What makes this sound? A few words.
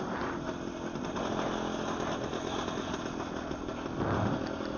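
motorcycle engine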